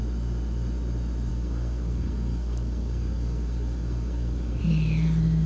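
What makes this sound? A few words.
hum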